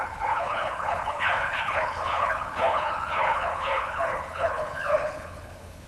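A pack of beagles baying in chorus on the line of a running rabbit, many overlapping voices at once, dying away about five seconds in.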